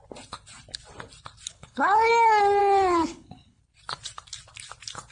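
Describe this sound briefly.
A cat meowing.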